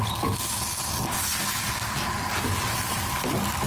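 Vegetable pancake sizzling in a frying pan over a gas flame, a steady hiss with a few faint taps; the underside has burned black.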